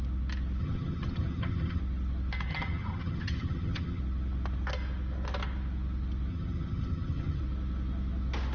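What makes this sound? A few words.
impact wrench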